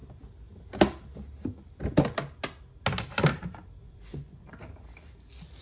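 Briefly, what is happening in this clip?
Hard plastic knocks and clicks of a rice storage bin's lid being lifted and set back, with stretches of rustling and scraping in between.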